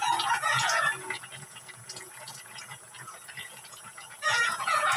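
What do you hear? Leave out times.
Chickens clucking and a rooster crowing, heard in three short spells.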